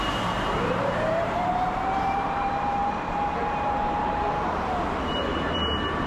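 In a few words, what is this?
siren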